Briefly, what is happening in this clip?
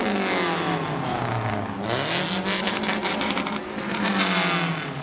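A parked car's engine being revved.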